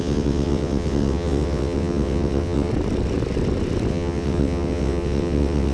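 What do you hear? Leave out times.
Open-cockpit biplane's radial engine and propeller running steadily in flight, with wind rushing past the microphone.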